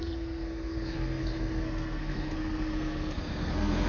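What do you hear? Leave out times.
Level-crossing barrier rising.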